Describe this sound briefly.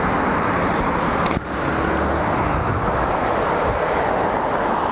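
Steady rushing noise of a BMX bike being ridden along a road: wind on the action camera's microphone and the tyres rolling on asphalt. A few brief knocks from bumps are heard along the way.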